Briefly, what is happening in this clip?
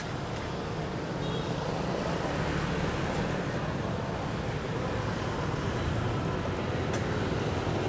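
Oil sizzling in a wok as a bánh xèo crepe fries over a gas burner flame, a steady hiss mixed with street traffic and voices, with a few light clinks of utensils.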